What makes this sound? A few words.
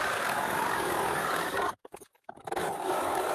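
reciprocating saw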